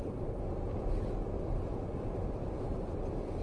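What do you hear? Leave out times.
Steady rumble of a car driving slowly on an unpaved dirt road, with engine and tyre noise heard from inside the cabin.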